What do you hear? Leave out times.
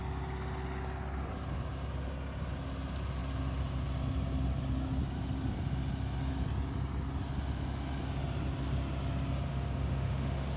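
Farm tractor's diesel engine running steadily as it pulls a rotary mower through tall grass.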